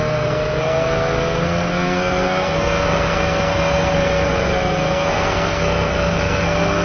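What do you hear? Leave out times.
Snowmobile engine accelerating.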